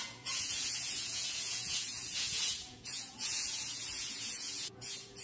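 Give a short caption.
Loud pressurised spray hissing in long blasts with a few short breaks.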